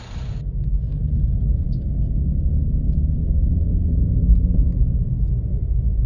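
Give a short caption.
BMW N46 four-cylinder petrol engine idling steadily.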